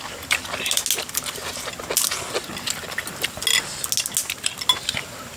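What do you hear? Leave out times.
Spoons clinking and scraping against soup bowls as several people eat soto babat (tripe soup), in many short irregular clicks.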